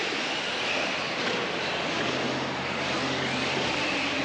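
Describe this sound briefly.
Several electric off-road RC cars racing on a dirt track, their motors whining up and down in pitch as they accelerate and slow.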